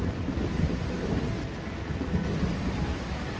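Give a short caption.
Heavy tropical downpour drumming on a tarp shelter, with runoff pouring off the tarp's edge in a stream. It makes a dense, steady rushing hiss over a deep rumble.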